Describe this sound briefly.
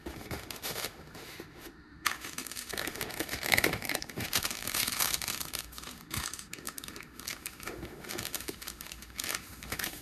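Plastic food packaging being torn open and crinkled by hand: irregular tearing and crackling rustles, packed close together.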